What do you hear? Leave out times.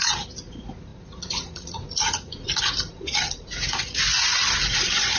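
Close-up eating sounds: tortilla chips crunched and a burrito chewed, crisp crackling bites coming in bursts.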